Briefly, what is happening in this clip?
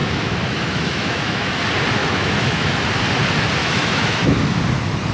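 Ocean surf washing on a sand beach, mixed with wind buffeting the microphone.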